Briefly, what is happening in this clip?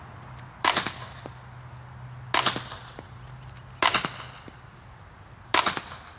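Ruger PC Carbine firing 147-grain 9mm subsonic rounds.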